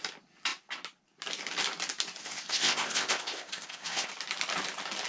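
Plastic kit parts bag being torn open and handled: a few scattered clicks and rustles, then dense, continuous crinkling from about a second in.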